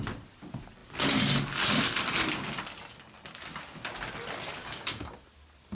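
A shower curtain pulled back along its rod, the rings scraping as they slide, most loudly about one and a half seconds in, with a few clicks and knocks before and after.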